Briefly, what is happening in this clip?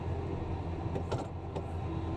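Tractor engine running steadily under load while pulling a ripper through the ground, a low hum with faint whining tones above it.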